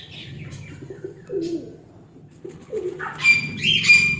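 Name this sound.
pigeon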